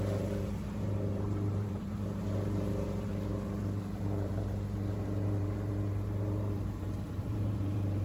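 Sailing yacht's engine running steadily, a deep even hum.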